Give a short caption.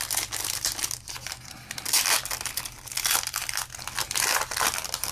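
Foil wrapper of a football card pack being torn open and crinkled by hand: a run of crackling crinkles with a few louder rips.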